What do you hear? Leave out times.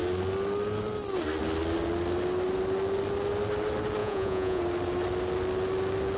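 A vehicle engine cuts in suddenly and accelerates hard through the gears.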